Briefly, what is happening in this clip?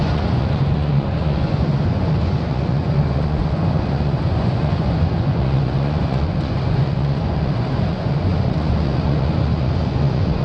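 Olive mill reception machinery running: the hopper conveyor and olive elevator make a loud, steady mechanical noise with a low hum throughout.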